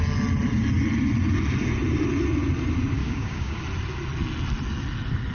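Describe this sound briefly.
Multirotor agricultural sprayer-fogger drone in flight, its motors and propellers droning steadily with a swelling low rumble.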